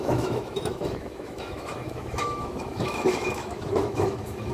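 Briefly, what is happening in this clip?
1934 English Electric boat tram rolling slowly past at close range on curved street track, its wheels clanking and knocking on the rails over a steady running hum.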